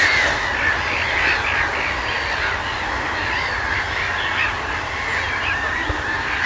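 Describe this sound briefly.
A flock of gulls, largely black-headed gulls, calling without a break: a dense chorus of overlapping harsh calls.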